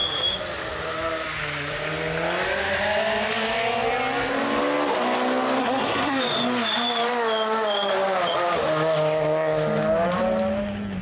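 Renault Clio R3C rally car's engine revving hard as it drives the stage, its pitch climbing on acceleration and dropping on the lift-off for each corner, several times over and loudest in the second half as it comes closer.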